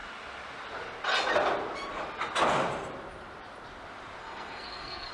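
Freight cars of a passing train rolling along the track, with two loud metallic bursts a little over a second apart. A faint high wheel squeal comes in near the end.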